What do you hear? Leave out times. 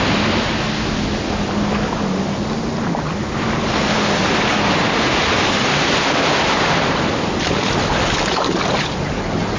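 Surf washing up a sandy beach.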